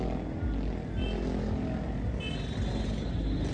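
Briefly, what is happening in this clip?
Busy road traffic.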